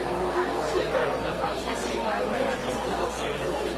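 Indistinct chatter of many people talking at once in a meeting room, no single voice standing out.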